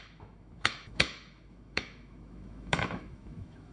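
A kitchen knife chopping baby carrots on a plastic cutting board: about five sharp taps of the blade hitting the board, unevenly spaced, the last one about two and a half seconds in.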